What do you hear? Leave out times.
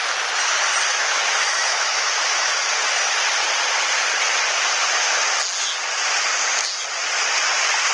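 Mountain headwater stream rushing over boulders and small cascades.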